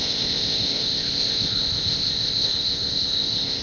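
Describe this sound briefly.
Stick welding arc running the cap pass on a 2-inch pipe weld-test coupon.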